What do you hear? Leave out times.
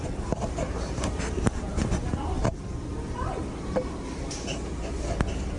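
Close handling noise from a body-worn camera.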